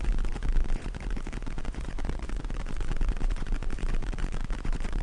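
Steady hiss with a fine crackle.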